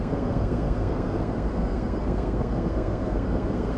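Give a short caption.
A car driving on a wet road, heard through a dashcam: a steady low rumble of engine and tyre noise with some wind.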